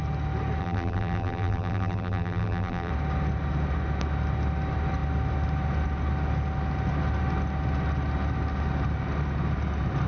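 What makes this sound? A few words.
aircraft engine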